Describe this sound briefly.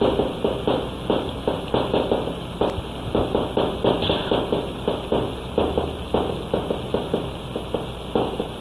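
Chalk writing on a blackboard.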